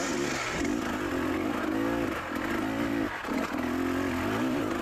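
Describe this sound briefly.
Enduro dirt bike engine revving up and down over and over as the bike is ridden up a rough, narrow dirt trail.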